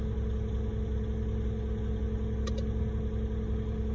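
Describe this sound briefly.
Concrete mixer truck's diesel engine idling steadily, a constant low hum.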